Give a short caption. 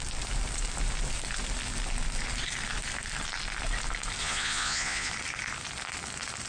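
Two eggs sizzling as they fry in a two-hole nonstick egg pan over a gas canister stove, the heat just turned down, with a steady hiss full of fine crackles.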